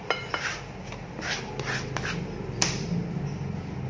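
Kitchen handling sounds: a plastic bench scraper clicking and tapping against a glass pie dish, with soft rustling as a sheet of pizza dough is lifted and laid over the meat filling. The sharpest tap comes nearly three seconds in.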